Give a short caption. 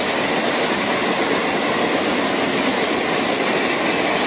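Express passenger train hauled by a WAP-5 electric locomotive passing close by at speed.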